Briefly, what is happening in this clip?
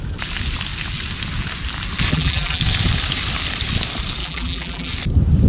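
Bacon sizzling and frying in a skillet over a campfire.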